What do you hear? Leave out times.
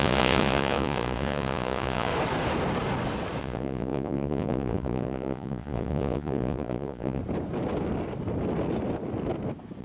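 Jet engines of a Boeing 747 airliner roaring on climb-out.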